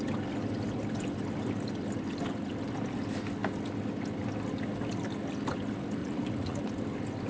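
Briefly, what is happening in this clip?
Outboard motor running at a steady speed, pushing a small aluminium boat, with water splashing and lapping against the hull.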